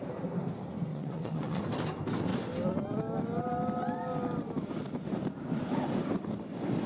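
Roller coaster train rumbling steadily along its steel track. About two and a half seconds in, a drawn-out pitched wail rises slightly and falls away over a second and a half.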